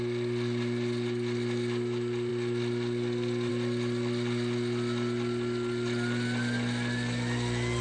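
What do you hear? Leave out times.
DC treadmill motor with a flywheel, run from a speed controller.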